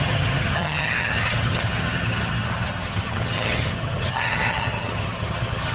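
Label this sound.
car engine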